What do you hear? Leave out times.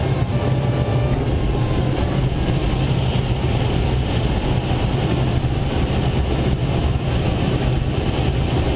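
Steady rushing airflow around a two-seat glider's cockpit and canopy, with heavy wind noise on the microphone, as the glider descends on approach to a field landing.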